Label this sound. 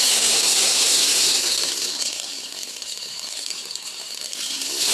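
motorcycle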